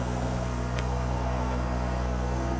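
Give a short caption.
Skid steer loader's engine running steadily while it carries a log on its pallet forks.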